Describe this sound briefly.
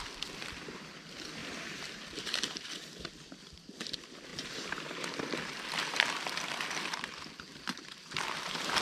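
Dry leaf litter rustling and crackling as it is disturbed.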